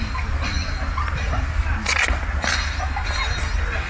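Golf clubs handled in a golf bag: a few faint clicks and knocks, the clearest a pair about two seconds in, over a low steady rumble.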